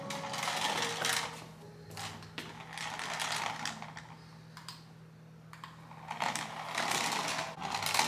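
Battery-powered toy mouse scurrying across a hardwood floor, its small geared motor whirring and the plastic body rattling on the boards. It runs in spells, going quieter for a couple of seconds midway and loudest near the end.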